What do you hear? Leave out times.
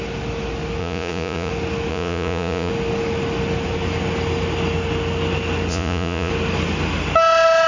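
PKP SU45 diesel locomotive with a Fiat engine approaching and passing at speed, its engine running steadily.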